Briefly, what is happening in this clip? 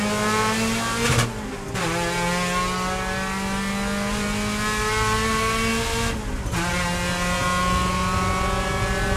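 Race-prepared Mazda Miata's four-cylinder engine heard from inside the cockpit. It runs high in the revs at full throttle.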